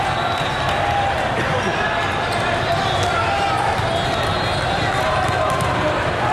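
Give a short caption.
Loud, steady din of a crowded sports hall: many overlapping voices and shouts, with repeated short thumps of volleyballs being hit and bouncing on the courts.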